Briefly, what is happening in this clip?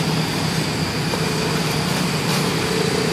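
Steady outdoor background noise: a low, even hum like distant traffic.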